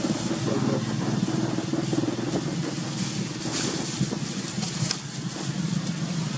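A steady low mechanical hum runs throughout, with dry leaves rustling and crackling now and then as young monkeys scuffle in the leaf litter.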